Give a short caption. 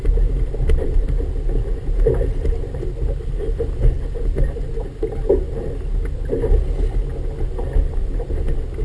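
Steady wind rumble on a GoPro in its waterproof housing aboard a moored boat, with choppy harbour water slapping the hull in an uneven wash.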